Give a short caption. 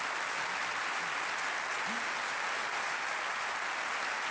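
Large concert audience applauding.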